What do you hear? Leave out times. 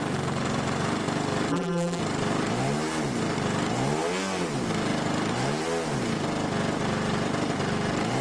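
Zenoah-built Titan 62 two-stroke gasoline engine turning the propeller of a giant-scale RC plane on a ground test run.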